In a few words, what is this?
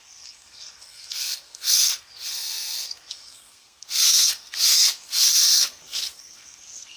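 cordless drill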